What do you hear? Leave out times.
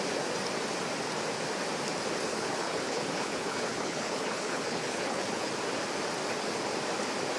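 River rapids: water rushing steadily over and around boulders.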